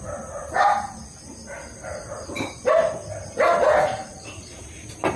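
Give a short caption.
A dog barking a few times, with short calls.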